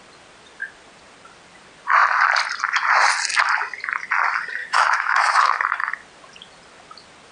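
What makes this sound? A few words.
water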